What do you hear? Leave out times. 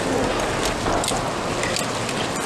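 Sorghum hotteok frying in oil on a flat steel griddle, a steady sizzle, with metal tongs clicking against the griddle and wire rack several times.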